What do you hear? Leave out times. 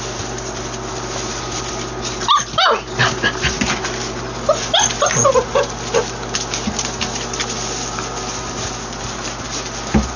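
Young puppies play-fighting.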